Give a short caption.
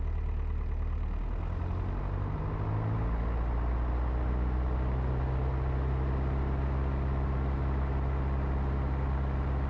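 Piper Cherokee's piston engine idling steadily while it warms up, heard from inside the cabin.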